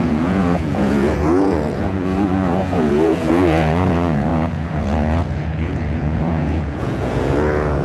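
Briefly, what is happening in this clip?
Dirt bike engines running and revving on a sand track, several at once, their pitch wavering up and down continually as riders open and close the throttle.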